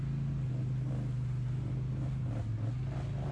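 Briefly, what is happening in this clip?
V-twin ATV engine running hard under steady throttle while mudding.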